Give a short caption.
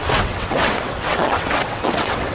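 Irregular footsteps on dry dirt and gravel.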